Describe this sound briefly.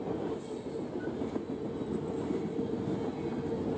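Freight train passing a grade crossing.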